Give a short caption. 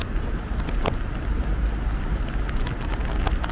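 Rain falling: a steady hiss with many sharp, irregular drop hits.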